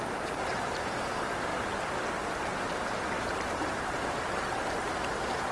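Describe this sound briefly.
River water rushing steadily over a low weir and through a shallow, stony channel.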